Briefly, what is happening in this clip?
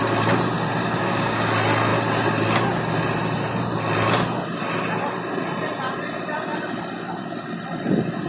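JCB backhoe loader's diesel engine running steadily while the backhoe arm digs.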